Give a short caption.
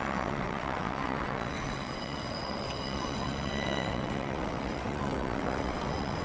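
Propeller engines of two Boeing Stearman biplanes and a de Havilland Chipmunk droning steadily overhead in formation, a continuous rumble.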